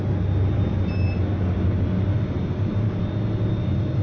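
Steady low hum, with one short high beep about a second in from an LED clock and countdown-timer display's buzzer, acknowledging the OK press on its remote.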